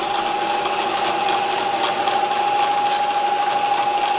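Bridgeport Series I mill's 2-horsepower variable-speed spindle head running steadily, with an even whine.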